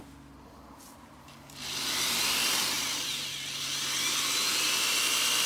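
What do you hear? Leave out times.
Cordless drill with a masonry bit boring into brick.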